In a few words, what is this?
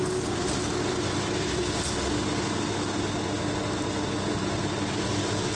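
sewing machine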